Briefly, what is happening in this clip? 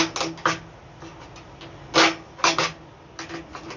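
Knife blade scraping and cutting into the rim of a PVC pipe in short, irregular strokes that come in clusters, shaving a notch into the pipe end.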